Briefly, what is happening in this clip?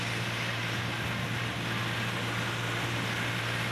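Tractor engine running steadily while the tractor drives along, a constant low drone heard from the open driver's seat beside the upright exhaust stack.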